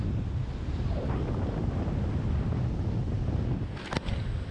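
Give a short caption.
Wind buffeting the microphone over the wash of surf breaking on rocks below a sea cliff, a steady low rumble.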